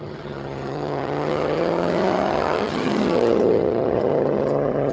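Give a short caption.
Subaru Impreza WRX STI's 2.5-litre turbocharged flat-four, heard through a Corsa 3-inch cat-back exhaust with twin tips, accelerating through the gears. The note climbs in pitch, drops back at each upshift and climbs again, several times over.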